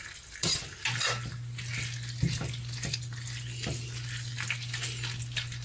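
Metal tongs clicking against a cast iron skillet a few times in the first second and a half as bacon is moved, over a faint sizzle of cold-started bacon cooking in the water it is releasing. A low steady hum comes in about a second in.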